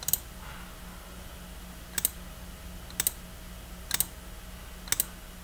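Computer mouse button clicking, six short, faint clicks about a second apart, over a faint steady low hum.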